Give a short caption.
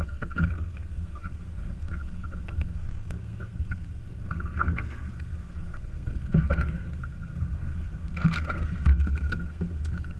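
Steady low rumble of wind and choppy water against the hull of a drifting fishing boat, with a few sharp knocks on the deck.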